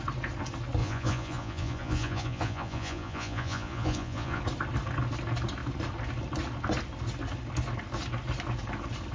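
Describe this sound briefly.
Wooden spatula stirring and scraping red curry paste and coconut cream in a nonstick wok.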